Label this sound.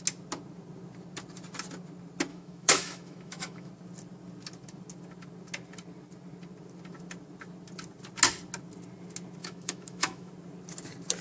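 cable handling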